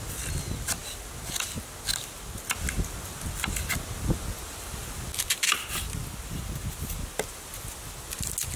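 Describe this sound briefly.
Kitchen knife chopping a red bell pepper on a wooden cutting board.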